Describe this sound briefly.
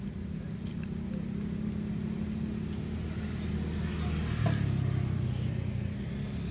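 A motor engine running steadily as a low hum.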